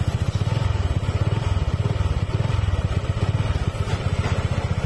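Honda Vario 160 scooter's single-cylinder engine idling at the exhaust muffler, a steady, even low pulsing.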